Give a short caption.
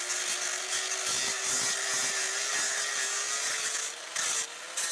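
Angle grinder with a coarse epoxy-impregnated sanding disc, running and sanding into walnut.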